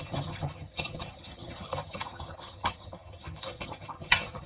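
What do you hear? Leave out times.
Coconut milk simmering in a frying pan, with many small irregular bubbling pops.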